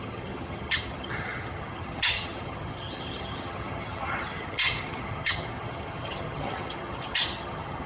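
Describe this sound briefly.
Great spotted woodpecker at a hanging seed feeder.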